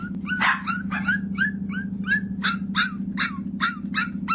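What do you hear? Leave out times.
Six-week-old Cavalier King Charles Spaniel puppy crying to be let out of its pen.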